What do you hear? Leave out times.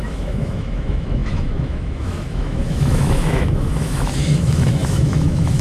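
Steady low rumble of an ÖBB passenger train in motion, heard from inside the carriage, with a few faint clicks.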